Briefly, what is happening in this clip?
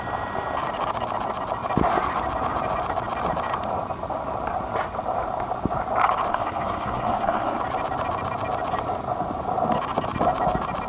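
A steady, high-pitched insect trill.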